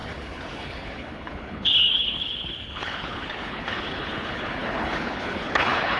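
Steady background noise of an indoor bandy game, with a referee's whistle blown once about one and a half seconds in, one shrill blast of about a second. A sharp knock comes near the end.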